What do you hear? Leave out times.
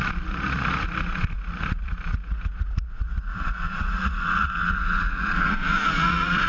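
Motocross bike engine heard from on the bike at race pace, its pitch rising and falling as the rider opens and closes the throttle and shifts gear, with wind noise and frequent knocks from the bumpy track.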